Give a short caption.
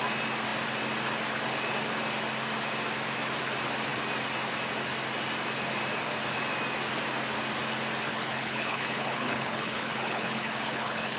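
Heavy rain falling steadily onto a pond, over a steady low mechanical hum.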